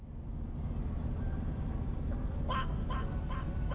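A car's interior road and engine rumble while driving fades in and runs on steadily. From a little past halfway, a series of short sharp sounds comes in, about two or three a second.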